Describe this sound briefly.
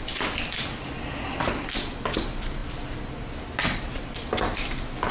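Trading cards being handled and sorted by hand into piles: irregular light snaps and slides as cards are flicked and set down on the stacks.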